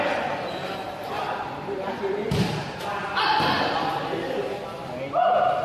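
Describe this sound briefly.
Men's voices talking and calling out over a volleyball rally, with several sharp thuds of the ball being struck during play.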